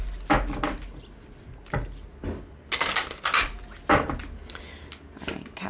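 A deck of oracle cards being shuffled by hand: an irregular run of flicks and slaps of card against card, loudest in a quick cluster around the middle.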